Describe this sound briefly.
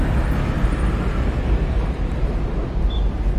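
Narrow-body twin-jet airliner's engines at takeoff thrust, a steady broad rumble as it lifts off and climbs away.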